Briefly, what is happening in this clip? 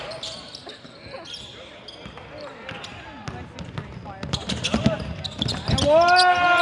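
Live court sound from a high school basketball game: a basketball bouncing on the hardwood floor, with voices and several short pitched squeals that rise and fall in pitch.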